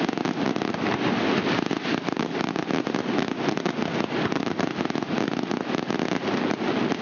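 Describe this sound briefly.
Daytime fireworks barrage: a continuous, dense run of bangs from salutes and shells, the reports packed too close together to count, with no let-up.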